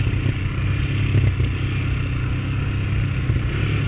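Honda ATV's single-cylinder four-stroke engine running steadily as the quad rides along a desert trail.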